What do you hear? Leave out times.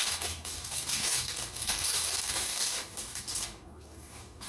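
Foil Pokémon booster pack wrapper crinkling and being torn open by hand.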